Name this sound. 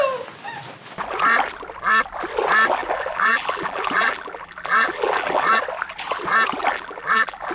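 farm animals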